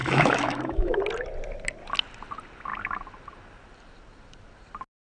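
A breaking sea wave washes over the camera. A loud splash is followed by muffled underwater gurgling and rushing, which fades into light sloshing and scattered drips. The sound cuts off suddenly about four and a half seconds in.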